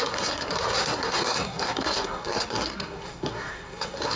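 Hand-cranked breast drill turning, its gears giving a fast whirring rattle as the bit bores into a wooden plank. The rattle eases off briefly about three and a half seconds in, then picks up again.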